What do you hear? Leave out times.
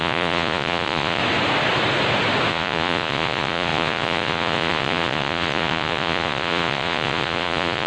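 A steady, loud rushing hiss that never changes or breaks.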